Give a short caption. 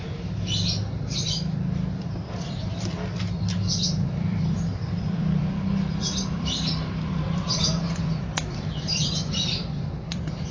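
Small birds chirping: short high chirps coming irregularly throughout, over a steady low hum.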